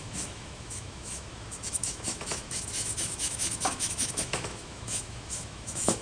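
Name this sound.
charcoal drawing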